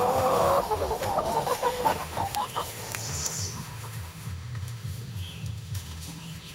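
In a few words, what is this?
chicken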